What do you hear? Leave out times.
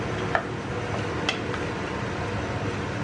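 Wooden spatula clicking and scraping against the metal pressure cooker as potato cubes are stirred in oil and spices: a handful of scattered sharp clicks over a steady background hiss.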